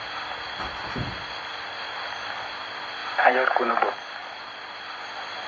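Steady hiss and faint hum of an old sermon recording in a pause of the talk, with a brief low rumble about half a second in. A short spoken phrase comes a little past the middle.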